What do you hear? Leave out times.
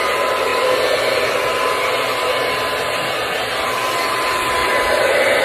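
Hand-held hair dryer running steadily, blowing on a small dog's coat.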